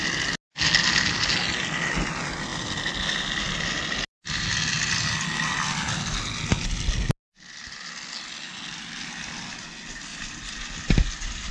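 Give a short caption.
Battery-powered Trackmaster toy trains running on plastic track: a steady motor whir with wheel rattle, the whine falling at times as an engine passes close, broken by several abrupt cuts.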